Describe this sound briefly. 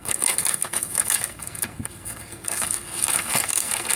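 Clear plastic bag crinkling and crackling as it is handled and doll clothes are slid into it, in quick irregular rustles with a few short pauses.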